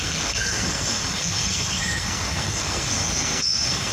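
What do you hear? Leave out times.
Outdoor ambience.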